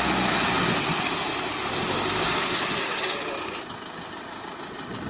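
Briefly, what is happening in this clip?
Engine of a first-generation Land Rover Discovery working hard as it pulls out of a muddy water hole and drives off across grass.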